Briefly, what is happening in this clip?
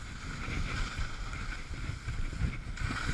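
Rossignol skis sliding and scraping down soft, churned snow, with wind buffeting the microphone.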